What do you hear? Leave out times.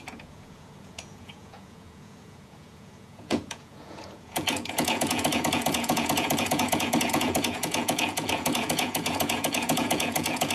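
Circa-1947 Essex miniature hand-cranked chain-stitch sewing machine stitching fast.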